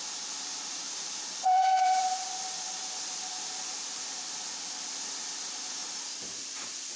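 Steam locomotive whistle: one short blast about a second in that dies away over a couple of seconds, over a steady hiss of escaping steam.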